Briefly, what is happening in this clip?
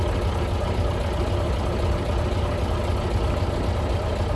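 Engine of a 1967 Scania Vabis LS 76 hot-rod truck running steadily at idle.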